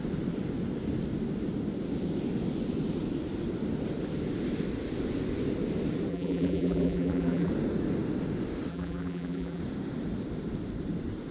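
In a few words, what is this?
wind and surf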